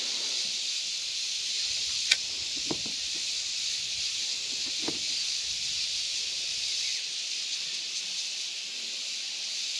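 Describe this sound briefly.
Steady high-pitched drone of insects in the riverside trees, running without a break. A few sharp knocks cut through it.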